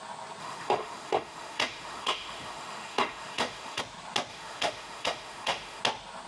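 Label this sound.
hand tool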